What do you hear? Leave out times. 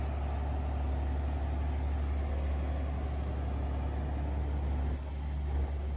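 John Deere 5010 tractor's diesel engine running with a steady deep drone.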